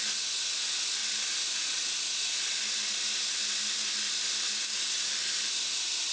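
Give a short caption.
2x72 belt grinder running with a Damascus steel knife blank pressed against the belt, a steady hissing grind as the blank's outline is profiled.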